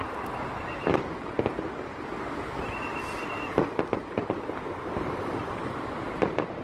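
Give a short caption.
Fireworks display.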